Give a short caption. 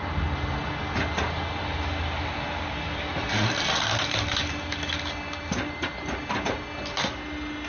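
Wood-splitting machine running with a steady hum while its blade cleaves logs.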